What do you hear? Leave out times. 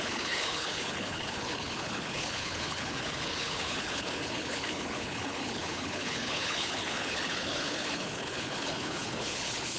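Intermodal freight train's double-stack container cars and trailer flats rolling past, with steady wheel-on-rail noise and a faint high squealing tone from the wheels.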